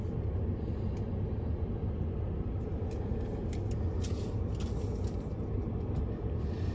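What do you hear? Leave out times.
Ford F-150 engine idling as heard inside the cab, a steady low rumble as the truck creeps forward, with a few scattered light clicks.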